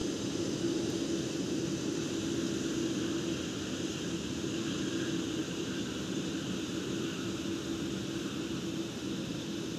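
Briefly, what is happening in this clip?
Boeing 787-8 Dreamliner's jet engines running at taxi power: a steady whine over a low hum that slowly fades as the airliner taxis away.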